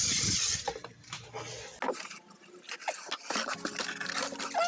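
Aerosol spray adhesive hissing from its can, stopping about a second in. About two seconds in comes a sharp knock, then light scrapes and knocks as the cardboard box is handled.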